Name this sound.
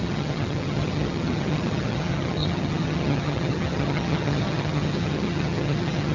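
surf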